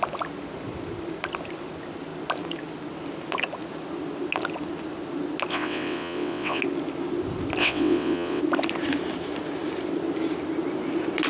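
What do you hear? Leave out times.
Light, scattered clicks and taps of backpacking gear being handled: a small alcohol stove being set up and filled from a plastic squeeze bottle.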